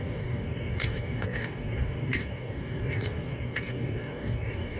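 A metal utensil clicking and scraping lightly against a bowl while eating: about eight faint, irregular clicks.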